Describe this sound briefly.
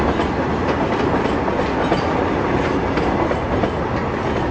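A long freight train of open goods wagons rolling past close by: a steady noise of steel wheels running on the rails, without a break.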